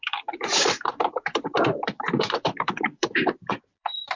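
Typing on a computer keyboard: quick, irregular keystrokes, with a brief high beep near the end.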